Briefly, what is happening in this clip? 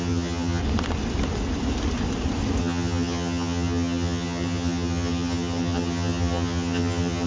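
Steady rush of the River Jadro flowing, with scattered, irregular ticks of raindrops falling on leaves.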